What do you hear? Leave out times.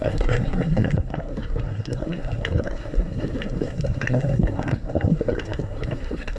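Muffled underwater noise heard through a submerged camera.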